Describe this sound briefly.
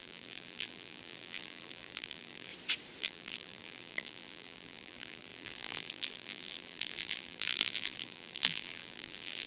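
Baked clay crust being cracked and crumbled off a clay-baked piece of meat by gloved hands: irregular sharp crackles and clicks.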